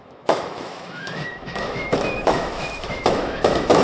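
Fireworks going off: a sharp bang about half a second in, then more bangs and crackling, with short high whistles in between.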